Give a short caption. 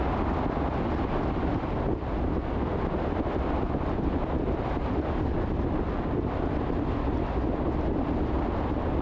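Steady road noise of a car driving: tyre roar mixed with wind rush, even throughout.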